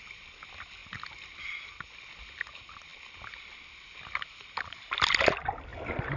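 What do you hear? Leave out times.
Water sloshing and bubbling heard through a camera held just under the surface, with a low rumble throughout.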